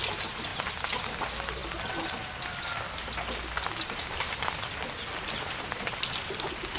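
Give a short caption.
Domestic chickens clucking.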